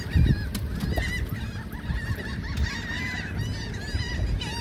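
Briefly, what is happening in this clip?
Many seabirds calling over one another, a continuous stream of short, arching squawks, over the low rumble of a dinghy's outboard motor.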